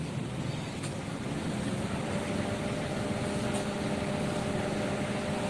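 Steady background hiss, joined about two seconds in by the steady hum of a running motor, likely a nearby vehicle engine idling.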